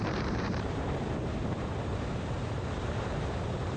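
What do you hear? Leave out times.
Car driving at highway speed: a steady rumble of road and wind noise buffeting the microphone.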